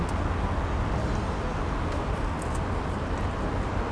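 Steady, loud low rumble of air noise on the microphone, with a few faint small ticks.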